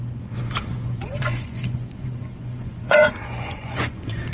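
A metal saucepan set down on concrete, giving one short, sharp clank that rings briefly about three seconds in, with a few faint handling clicks before it.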